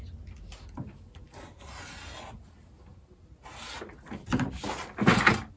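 Rotary cutter drawn through layered fabric on a cutting mat, a rasping stroke about one and a half seconds in, then louder rubbing and handling noises near the end as the cut pieces are picked up.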